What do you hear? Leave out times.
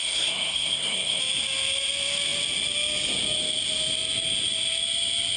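Zipline trolley's pulley wheels running along a steel cable: a whine that rises in pitch as the rider picks up speed, holds steady.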